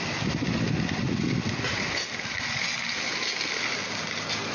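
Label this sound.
wind, grill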